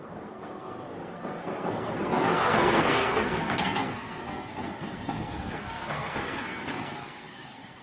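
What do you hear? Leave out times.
Road vehicles passing close by, each swelling up and fading away.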